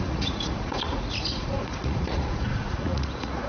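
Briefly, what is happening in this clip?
Tennis ball struck by a racket and bouncing on a hard court.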